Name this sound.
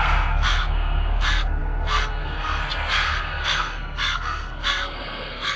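crow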